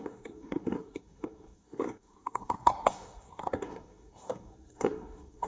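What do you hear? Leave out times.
Close-up crunching and chewing of a chunk of edible chalk.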